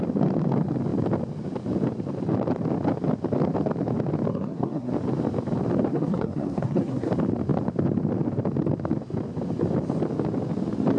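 Strong storm wind buffeting the microphone in uneven gusts, with heavy surf from big storm waves mixed underneath.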